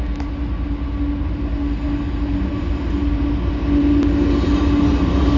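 Pacific National diesel freight train approaching, a low rumble with a steady hum that grows louder as the locomotive nears.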